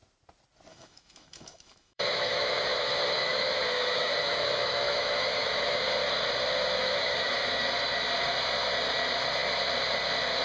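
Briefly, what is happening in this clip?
A power drill runs continuously at a steady pitch in a narrow cave shaft.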